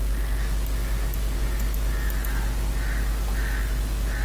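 A crow cawing several times in a row, short harsh calls spaced about half a second to a second apart, over a steady low electrical hum.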